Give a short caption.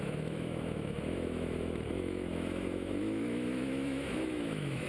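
Kawasaki KX450F's single-cylinder four-stroke engine under hard acceleration, its pitch climbing and dropping again and again as the rider works the throttle and shifts.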